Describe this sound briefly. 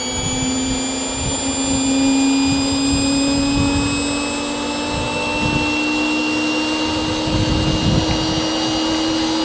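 Small electric motor running with a steady hum.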